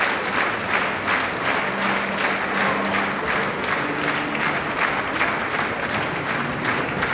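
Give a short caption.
Large theatre audience applauding steadily, the many hand claps merging into an even pulse.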